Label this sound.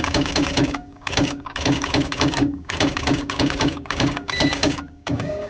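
typing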